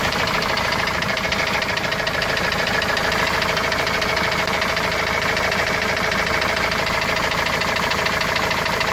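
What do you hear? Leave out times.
Opel Vivaro's 2.5-litre diesel engine running at idle with a steady, rapid, hammer-like knock. The knock came on suddenly while the van was carrying a load, and the owner cannot tell where it comes from.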